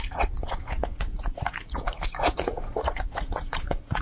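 Close-miked chewing and mouth sounds of a person eating spoonfuls of soft sweet soup: a quick, irregular run of short wet clicks.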